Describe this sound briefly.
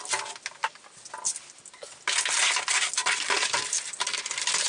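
Cardboard box and plastic packaging of a toy blaster being cut open and pulled apart by hand: scraping, tearing and rustling in several bouts with short pauses, mixed with small clicks and knocks as parts are set down on the table.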